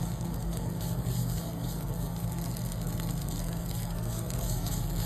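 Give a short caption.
Red Thai curry paste sizzling and crackling steadily as it fries in oil in a nonstick pan, stirred and pressed with a silicone spatula. A low steady hum runs underneath.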